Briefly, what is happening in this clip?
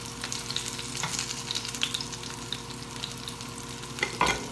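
Fritters shallow-frying in oil in a nonstick pan: a steady sizzle with small crackles while a wooden spatula turns and scrapes them against the pan.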